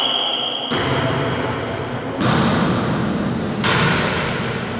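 Referee's whistle holding a steady shrill note that stops about a second in, then volleyball hits thudding and echoing in a large gym hall, three or four times about a second and a half apart, as the serve and rally get going.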